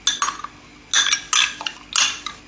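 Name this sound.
spoon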